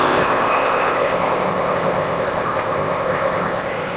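Electric stand mixer's motor running steadily, its beaters churning stiff cookie dough in the bowl; the whine drops slightly in pitch about half a second in.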